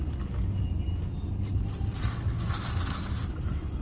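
Steady low hum of a car, heard inside its cabin, with a soft sip of an iced drink from a cup about two seconds in.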